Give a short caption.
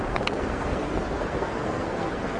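A hooked trout splashing at the surface while being played on a fly rod.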